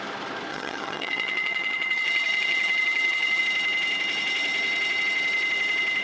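Lathe turning a steel shaft, with a steady noise of metal cutting. About a second in, a high, steady whine with a fast flutter joins it, like a cutting tool squealing as it chatters.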